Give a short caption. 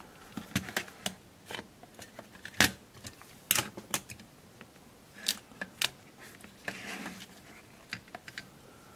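Scattered light clicks and knocks as a Casio VL-1's circuit board and plastic case are handled and the board is lifted out and turned over.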